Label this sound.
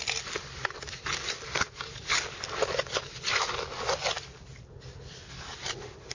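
trowel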